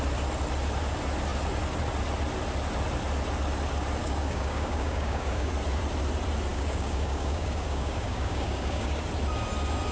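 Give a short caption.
Heavy diesel truck engine running steadily with a deep rumble.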